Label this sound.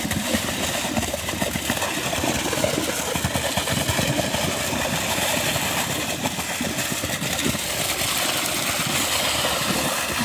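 concrete pump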